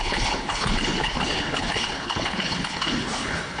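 Children's feet galloping on a wooden stage floor: a quick, irregular patter of knocks, with a low rumble from the boards in the first second or so.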